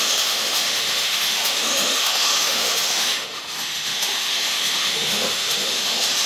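Adventure Force mini RC truck's small battery-powered electric motor and gears whirring steadily as it drives across a laminate floor. The whir drops briefly about three seconds in, then picks up again.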